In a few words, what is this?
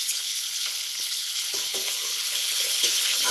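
frying food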